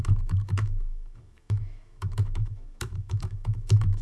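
Computer keyboard typing: irregular bursts of keystrokes, each a sharp click with a dull thud under it.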